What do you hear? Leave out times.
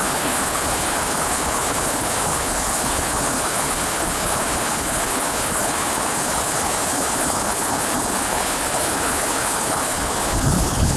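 Large plaza fountain's many vertical water jets splashing back into the pool in a steady rush of water.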